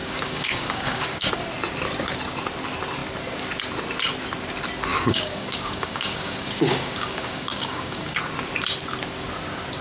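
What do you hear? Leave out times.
Close-miked mouth sounds of eating baked bone marrow: chewing with scattered wet smacks and clicks.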